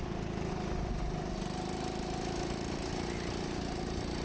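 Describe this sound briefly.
Go-kart engine running hard, heard from the driver's seat, its pitch falling and rising as the throttle is worked through the corners.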